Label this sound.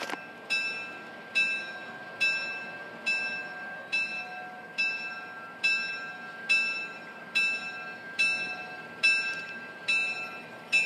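locomotive bell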